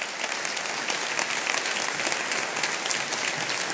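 Audience applauding, a steady mass of hand claps holding at an even level.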